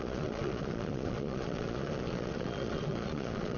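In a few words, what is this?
vehicle engine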